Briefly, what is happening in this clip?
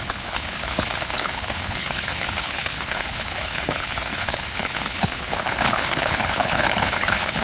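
Steady light rain falling on leaves and ground, a fine haze of many small drop ticks.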